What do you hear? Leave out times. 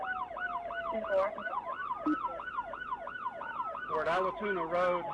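Emergency vehicle sirens sounding together.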